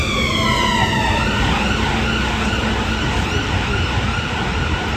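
Emergency vehicle siren: its pitch slides down over the first second or so, then holds steadier and fainter, over the steady rumble of street traffic.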